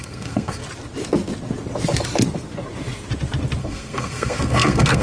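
A truck steering column being tugged while it is still held by a forgotten bolt: low scraping and shuffling with a few knocks, two sharper ones about a second apart.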